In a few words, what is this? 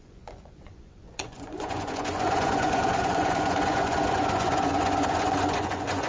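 sewing machine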